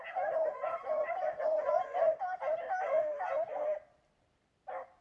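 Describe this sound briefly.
A pack of rabbit-hunting hounds baying, typical of hounds running a rabbit's scent trail.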